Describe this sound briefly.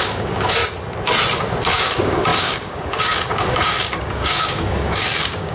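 Ratchet wrench turning the bolts on a disc brake caliper.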